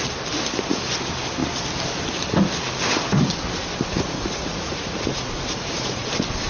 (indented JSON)
{
  "title": "North Hamarsland, Tingwall, Shetland Islands, UK - Listening to Pete Glanville's organic Shetland sheep entering their pen",
  "date": "2013-08-03 10:07:00",
  "description": "This is the sound of Pete Glanville bringing his small flock of Shetland sheep into their pen, and giving them some supplementary organic feed. You can hear in the recording the sheep munching their food and occasionally kicking the food trough, Pete talking to the sheep, and one of the sheep greedily eating its food so fast that it makes itself cough and splutter! It was a beautiful, sunny day when we made this recording, and Pete helped me immensely by explaining the schedule for the sheep, so that I could try to fit my recordings around their daily routine. Every day they come down to have their feed at around 10am, so I arrived just in time to record this. They are beautiful small short-tailed sheep, in many different colours, and Pete is one of several farmers who are pursuing an organic route for the rearing and processing of Shetland wool. Recorded with Audio Technica BP4029 and FOSTEX FR-2LE.",
  "latitude": "60.22",
  "longitude": "-1.21",
  "timezone": "Europe/London"
}